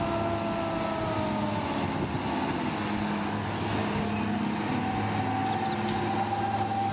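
Concrete mixer truck's diesel engine running as it drives past along a busy road, over steady traffic and tyre noise. The engine note sinks about two seconds in and rises again later.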